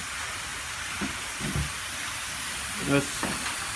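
Steady hiss of rain falling on the shop building, with a couple of faint low bumps in the first two seconds.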